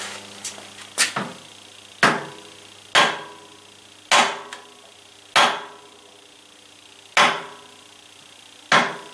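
Seven sharp knocks, spaced unevenly about a second apart, struck against the cast-iron flywheel of a 1920 International Harvester Type M hit-and-miss engine, each with a short metallic ring. The flywheel is being knocked along the crankshaft to take up half of its eighth-inch end play, before the gib keys are set.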